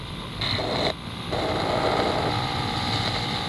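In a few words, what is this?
two-way radio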